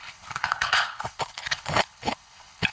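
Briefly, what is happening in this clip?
Carving knife slicing shavings from a green-wood spoon: separate short scraping cuts at an uneven pace.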